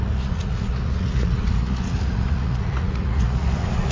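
Diesel farm tractor engine running steadily, a low rumble.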